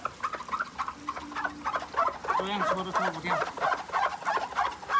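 Chicken clucking in a quick run of short calls, several a second, with a few lower, longer calls about halfway through.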